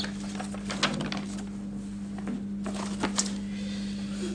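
Sheets of paper rustling in short, scattered crackles as they are handled and opened, over a steady low hum.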